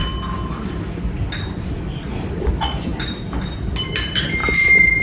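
Bells ringing a few scattered single notes, each struck note ringing on briefly; the loudest comes about four and a half seconds in.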